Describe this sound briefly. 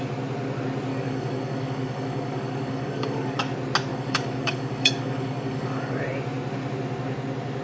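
Knife cutting a frittata on a ceramic plate.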